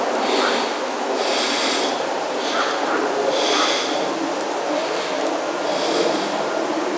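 A person breathing hard through the nose close to the microphone, a short hissy breath every second or two, over a steady rushing background noise.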